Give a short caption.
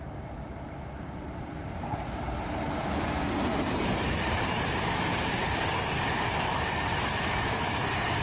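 ETR 500 Frecciarossa high-speed electric train approaching and passing at speed.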